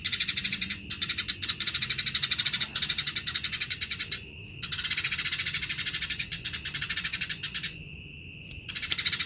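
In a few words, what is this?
sparrow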